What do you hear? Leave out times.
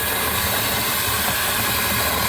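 Electric hand mixer running steadily, its beaters churning cold butter and icing sugar in a glass bowl.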